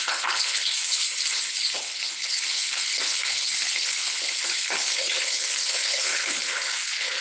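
Chopped onion sizzling in hot oil in a non-stick kadai, stirred with a wooden spatula that scrapes and clicks against the pan now and then.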